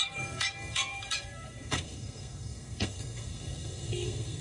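Metal spatula striking metal cookware: four quick ringing clangs in the first second and a half, then two more single clangs about a second apart, over a steady low background rumble.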